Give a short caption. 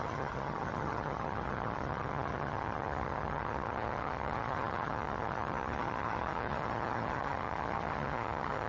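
City street traffic.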